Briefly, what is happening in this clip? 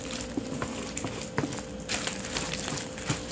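Gloved hands working seasoning paste into salted napa cabbage for kimchi, giving irregular wet squelches and soft smacks of leaves in the paste.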